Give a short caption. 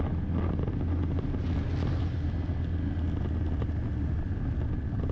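Car running along a road, heard from inside the cabin.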